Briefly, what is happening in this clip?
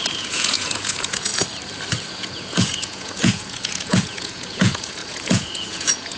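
Palm tubers being chopped with a blade.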